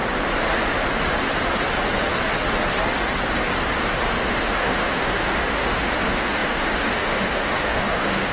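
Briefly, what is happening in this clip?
Steady rain falling on wet ground, an even hiss of drops with no change in strength.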